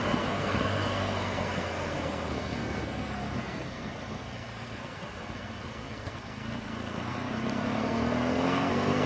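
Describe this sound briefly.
BMW R1200GS Adventure's flat-twin boxer engine running under way. The revs rise and fall with the throttle, climbing sharply a few times.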